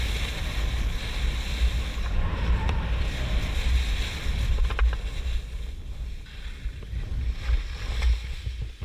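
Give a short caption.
Wind buffeting the microphone of a skier moving fast downhill, a constant low rumble, with skis hissing and scraping over groomed snow in long swells as they turn.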